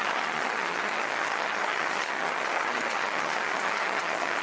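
Audience applauding: dense, steady clapping that neither builds nor fades.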